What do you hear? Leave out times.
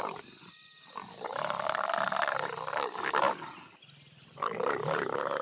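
Leopards growling and snarling while mating.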